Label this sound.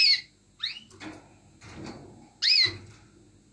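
canary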